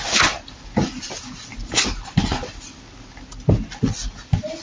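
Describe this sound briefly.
Pages of a large illustrated hardcover book being turned by hand: soft paper rustling and light handling clicks.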